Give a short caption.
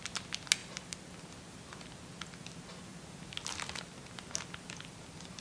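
Piping bag crinkling in quick little crackles as it is handled and squeezed to pipe thick cream cheese whipped cream.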